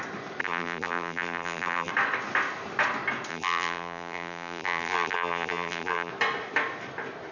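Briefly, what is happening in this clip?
Screwdriver tightening the screws that join the upper and lower halves of a small cement mixer's sheet-steel drum: repeated metallic clicks, clinks and taps against the drum.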